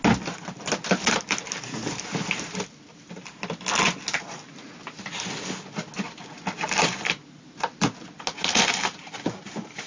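Cardboard shipping box being opened: a sharp thump against the box just after the start, then several short rips of packing tape being torn off and rustling of the cardboard.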